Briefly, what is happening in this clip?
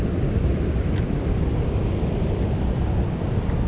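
Steady rush of a fast-flowing creek pouring over rapids, with a few faint clicks.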